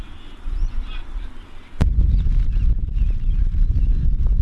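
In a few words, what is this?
wind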